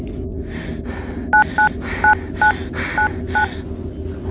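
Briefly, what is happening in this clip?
Mobile phone keypad touch-tone beeps as a number is dialed.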